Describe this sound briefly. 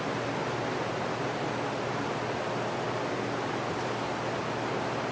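Steady, even hiss with no change in level and no speech or other events.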